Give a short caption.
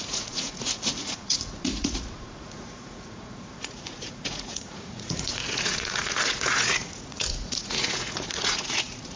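Crunchy fishbowl slime being squeezed and pressed by hand, the small filler pellets packed in it crackling and crunching in dense runs of quick pops, with a couple of brief lulls and one sharper snap.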